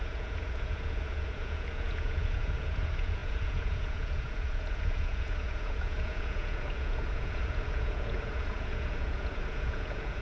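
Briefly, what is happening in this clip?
Steady low underwater rumble in a large aquarium tank, with a faint steady hum above it.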